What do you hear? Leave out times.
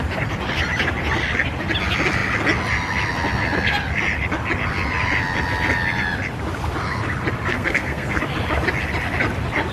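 Mallards quacking among the calls of black-headed gulls, a mixed flock of waterbirds crowding in to be fed.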